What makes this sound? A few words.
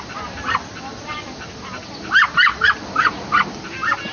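duck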